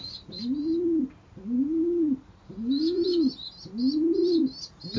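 Racing pigeons cooing in the loft: a low coo that rises and falls in pitch, repeated about once a second. High-pitched chirping from other birds sounds at the start and again from about three seconds in.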